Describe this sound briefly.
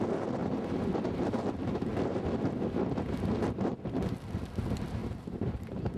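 Strong wind buffeting the camcorder's microphone: a loud, gusting low rumble that the speaker calls terrible.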